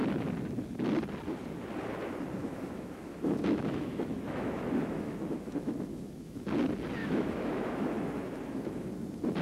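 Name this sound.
naval gunfire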